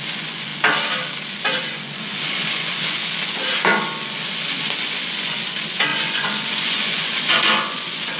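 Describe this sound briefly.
Fried rice with chicken and vegetables sizzling on a Blackstone flat-top griddle's hot steel plate, with metal spatulas scraping and clacking against the plate as the rice is turned and chopped.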